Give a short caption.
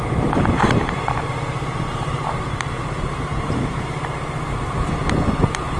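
Distant CSX mixed freight train running by: a steady low diesel locomotive drone.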